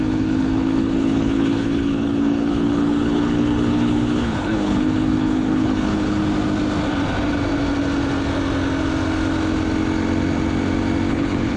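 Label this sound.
vehicle engine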